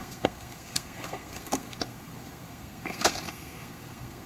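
A sharp tap as a small plastic dip cup is set down on the table, then a few soft clicks and mouth sounds of chewing.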